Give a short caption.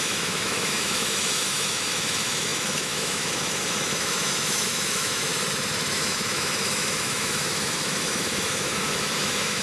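Eurocopter BK 117 rescue helicopter running on the ground with its rotors turning: the steady whine of its twin turbine engines over the rotor noise.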